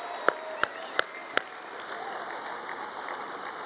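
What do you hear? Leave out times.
A large banquet crowd applauding a man who has been asked up.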